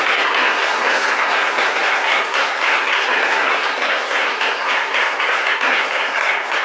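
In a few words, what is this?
applause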